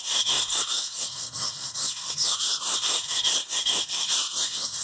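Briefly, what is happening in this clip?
KitchenAid santoku blade stroked rapidly back and forth on a wet Shapton Pro 320-grit whetstone, a steady hissing scrape of steel on stone as the coarse stone grinds the edge to raise a burr.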